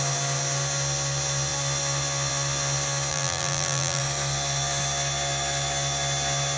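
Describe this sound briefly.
Hobby CNC router spindle running at steady speed, its engraving bit milling traces into copper-clad textolite circuit board: a constant whine made of many steady tones over a deep hum.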